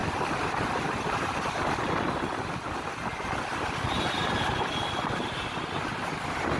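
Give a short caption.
Riding noise from a moving motorbike in road traffic: wind buffeting the microphone over the rumble of tyres and engines, with trucks, cars and auto-rickshaws close by. Faint high tones sound briefly a few times.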